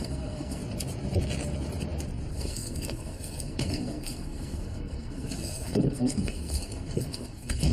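A few scattered knocks and clicks over a low background hum, with one louder knock near the end.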